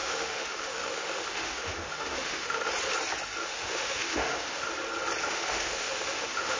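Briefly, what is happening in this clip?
Electric sheep-shearing handpiece running steadily as it clips a sheep's fleece: a constant mechanical hum with a steady whine.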